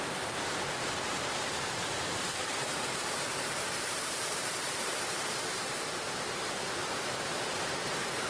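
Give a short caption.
Steady rush of sea waves, rising and easing in slow swells.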